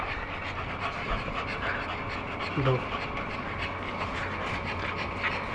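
American Bully dog panting rapidly and steadily, close by.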